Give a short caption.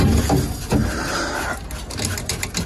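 Handling noise from a gloved hand working among the wiring inside a furnace cabinet.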